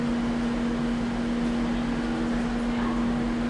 Willy-Brandt-Platz, Erfurt, Germany - Erfurt tram station ambience 2
Glides of tram wheels and people.
Recording gear: Zoom F4 field recorder, LOM MikroUsi Pro.